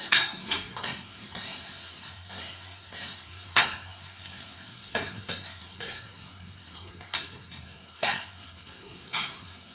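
Chicken sautéing in a pot with garlic, onion and ginger, stirred with a utensil: irregular scrapes and knocks against the pot about once a second over a faint sizzle.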